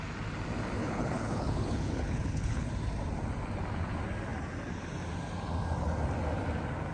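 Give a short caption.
A vehicle passing by.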